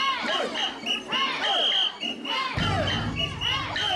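Crowd of mikoshi bearers shouting a rhythmic chant in unison as they carry the portable shrine, with short, sharp whistle blasts repeating in time with the chant. A low rumble comes in about three quarters of the way through.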